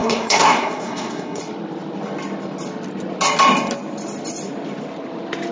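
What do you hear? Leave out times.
Metal clinks and scrapes of screws and parts being handled on a metal greenhouse frame: a few sharp clinks.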